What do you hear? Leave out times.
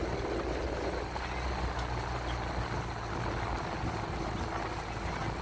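Steady low hum of a small motorboat running alongside, over a constant wash of water splashing from the hull and the dragon boat paddles.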